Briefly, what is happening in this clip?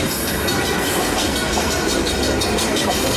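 Freight cars rolling past a grade crossing: a steady rumble and clatter of steel wheels on the rails, with a thin steady tone above it. The crossing's Griswold mechanical bells ring throughout, as they do for the whole activation.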